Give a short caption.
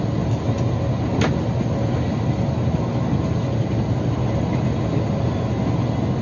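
Steady drone of a coach's engine and tyres at highway cruising speed, heard from inside the cabin.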